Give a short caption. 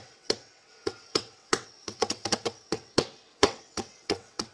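Shortbread dough being hit over and over on a work surface to close up its cracks.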